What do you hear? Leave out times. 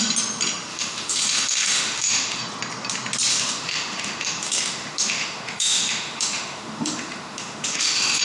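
Steel carabiners and rope-rescue hardware clinking and clicking in gloved hands while prusik cords are attached to the rigging.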